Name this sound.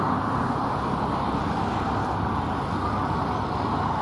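traffic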